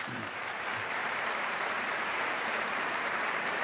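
Applause from a large crowd of House members, building over the first second and then holding steady.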